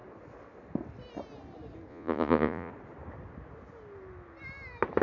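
Aerial fireworks shells bursting, heard at a distance as quick clusters of sharp bangs: a couple of single cracks about a second in, a rapid run of about five around halfway, and another run near the end.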